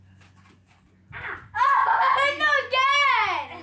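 A child's loud, high-pitched, wordless voice that comes in about two seconds in and slides down in pitch at its end, after a near-quiet first second.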